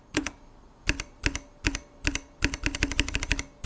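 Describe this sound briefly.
Cherry MX Blue clicky switch on a switch tester pressed over and over, a sharp click with each press.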